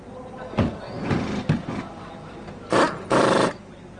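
Rustling and soft knocks inside a DTM race car's cockpit, from the driver moving and handling his gear while seated with the engine off. There are a few light knocks early on and two louder scraping rustles near the end, over a steady low background hum.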